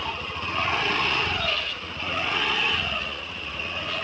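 Honda Dio scooter's small single-cylinder four-stroke engine pulling away from idle. It revs up about a second in, eases off briefly, revs again and drops back near the end.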